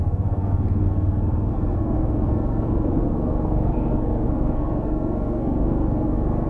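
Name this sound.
motorcycle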